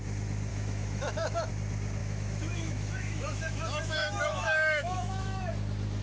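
Boat engine running with a steady low drone, the loudest sound throughout. Over it, people's voices call out in drawn-out cries that rise and fall in pitch, about a second in and again through the second half.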